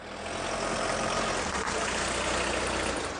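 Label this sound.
vehicle engine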